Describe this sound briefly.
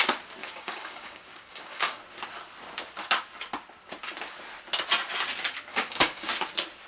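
Cardboard sneaker box being opened and handled.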